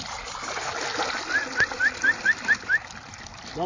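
Water pouring in a steady stream from a plastic jerrycan into a metal pot. About one and a half seconds in comes a quick run of seven short, high, rising chirps, about four a second.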